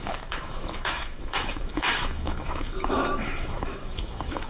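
People eating at a table: scattered sharp clicks of cutlery against plates and mouth smacks of eating, with a faint murmur about three seconds in.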